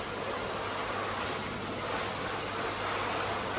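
Automatic hand dryer blowing: a steady rush of air that switches on abruptly at the start.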